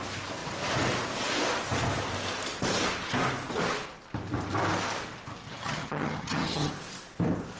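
Irregular knocks and bangs from furniture and boxes being handled during a house move, with a string of sharp knocks through the middle and end.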